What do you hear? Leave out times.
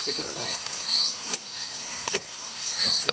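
Crickets and other night insects trilling steadily.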